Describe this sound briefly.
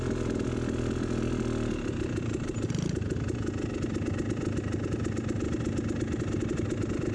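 Dirt bike engine running, heard from the rider's own seat, with the throttle opening and closing.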